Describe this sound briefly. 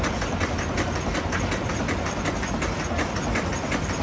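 30 hp Atlas horizontal steam engine running steadily at work.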